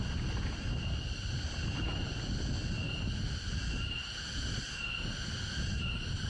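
Wind buffeting the microphone and the rumble of a mountain bike rolling fast down a dirt trail. Over it runs a steady high buzz that swells about once a second.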